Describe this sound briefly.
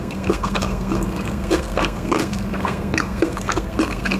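Close-up eating of crispy Popeyes fried chicken: the breaded skin crunching and crackling in many short irregular bites, with chewing and mouth sounds in between.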